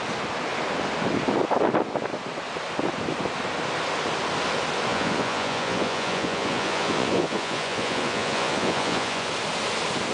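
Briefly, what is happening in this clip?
Heavy storm surf breaking and rushing over a rocky shore, a steady wash of noise, with wind gusting on the microphone now and then.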